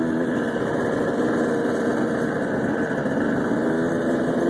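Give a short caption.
Small off-road vehicle engine running and revving.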